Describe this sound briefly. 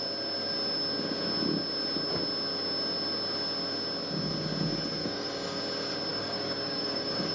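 Vacuum cleaner running steadily with a high whine, used to suck honeybees out of a colony in a wall cavity.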